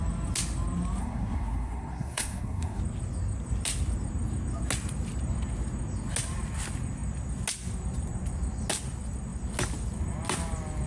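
Firewood being chopped with a blade: nine sharp, separate strikes at an uneven pace, about one every second or second and a half.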